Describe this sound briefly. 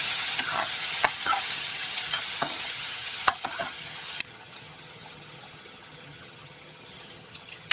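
Vegetables sizzling as they are stir-fried in a nonstick frying pan, with a spatula repeatedly scraping and tapping the pan.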